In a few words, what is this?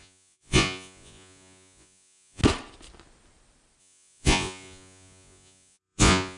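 volleyball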